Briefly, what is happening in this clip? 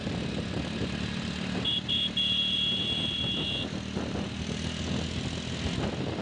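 Motorcycle running at road speed, with wind rushing over the microphone and voices talking over the noise.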